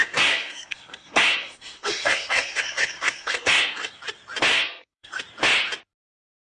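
Stick blows heard as repeated whip cracks and slaps: about six loud sharp cracks with quicker snaps between them, plus wavering pitched cries. They stop about a second before the end.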